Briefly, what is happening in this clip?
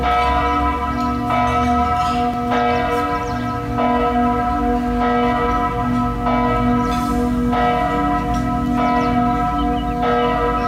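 Several church bells swinging and pealing continuously, their strikes overlapping and renewing a steady ringing hum.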